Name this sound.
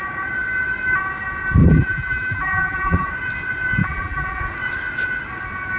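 siren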